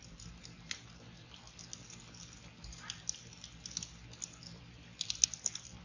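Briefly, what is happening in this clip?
Wood fire crackling: a log burning on embers in a metal fire ring, giving irregular sharp pops and snaps.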